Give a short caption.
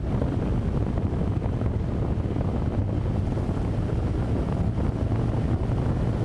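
Wind rushing over the microphone of a camera on a motorcycle moving at road speed, with the motorcycle's engine running steadily beneath it.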